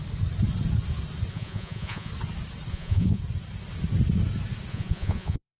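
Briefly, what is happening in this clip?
Outdoor ambience: insects keep up a steady high-pitched drone over irregular low rumbling.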